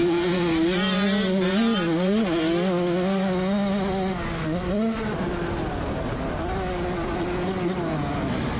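Honda CR85's two-stroke single-cylinder engine revving up and dropping back as the rider works the throttle and gears. The note eases off about halfway through and climbs again near the end.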